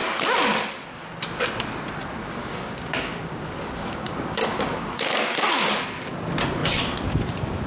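Air impact wrench running in two short bursts as it spins out engine-mount bolts, one near the start and one about five seconds in. Between them come scattered metallic clicks and clinks of bolts and tools.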